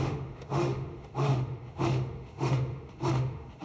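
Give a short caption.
Male African lion roaring: two long, full roars.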